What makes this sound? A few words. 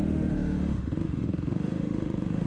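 dirt bike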